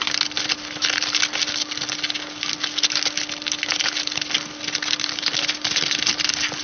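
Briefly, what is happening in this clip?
Handling noise of a hard plastic taser platform mount being pressed and slid into nylon MOLLE webbing on a vest carrier, with a metal butter knife prying under the webbing: a continuous run of small clicks, scrapes and crinkling fabric. A faint steady hum sits underneath for most of it.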